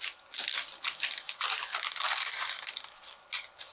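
Paper wrapper of a bandage being peeled and torn open by hand: soft crinkling and tearing rustles in a few short spells, with a small click about three and a half seconds in.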